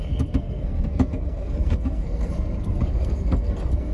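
Steady low rumble of a vehicle driving over a rough gravel road, with scattered short knocks and rattles. A faint high squeak sounds in the first second.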